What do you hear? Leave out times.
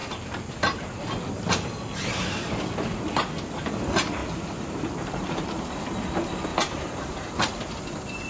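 Railroad passenger cars and a caboose rolling past on the track: a steady rumble of steel wheels on rail.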